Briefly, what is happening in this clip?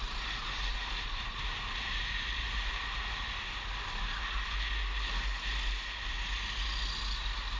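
Racing kart engine running continuously at speed, heard from a camera mounted on the kart, with a heavy steady low rumble of wind on the microphone.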